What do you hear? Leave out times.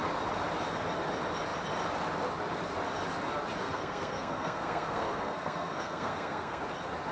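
Tram running along its track between stops.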